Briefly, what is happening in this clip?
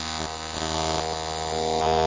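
AC TIG welding arc on aluminum.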